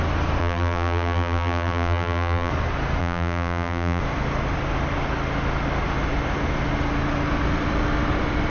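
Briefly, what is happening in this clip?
Royal Enfield Interceptor 650's parallel-twin engine running at a steady cruise, heard from the bike with wind and road rush over the microphone.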